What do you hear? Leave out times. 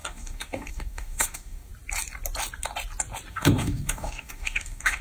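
A baby macaque biting and chewing fruit close to the microphone: a dense run of wet, clicky smacks and crunches.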